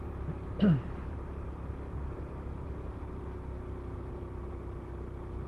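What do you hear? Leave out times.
Honda Supra X125 FI motorcycle's single-cylinder engine running steadily at cruising speed under a constant low rumble.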